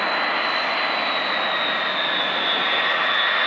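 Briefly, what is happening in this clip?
Boeing 747's four jet engines on landing approach, flying low overhead.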